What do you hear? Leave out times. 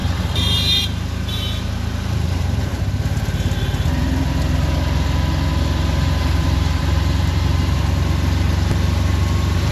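Engine of a tempo (three-wheeler shared auto) running steadily under way, a low drone.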